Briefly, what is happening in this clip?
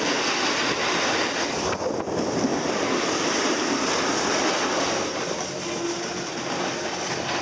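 Skis sliding and scraping over snow during a downhill run, mixed with wind rushing over the camera microphone.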